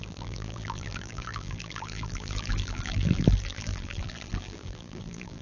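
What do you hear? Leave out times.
Seawater trickling and flowing through a rocky tide-pool channel, with scattered small splashes.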